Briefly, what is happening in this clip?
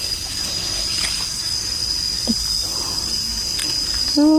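Insects in the vegetation keep up a steady, high-pitched drone on one unbroken tone. A few faint rustles and clicks sound under it.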